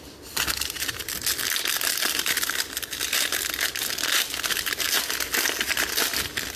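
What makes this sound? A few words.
card pack wrapper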